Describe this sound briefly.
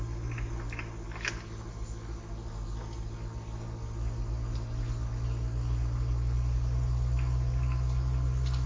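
Low engine and road rumble heard from inside a car driving along a paved road.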